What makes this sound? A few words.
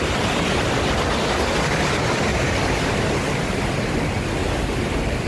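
ocean waves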